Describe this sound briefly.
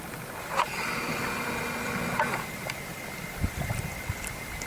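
Small waves lapping against shore rocks, with a few sharp slaps and plops.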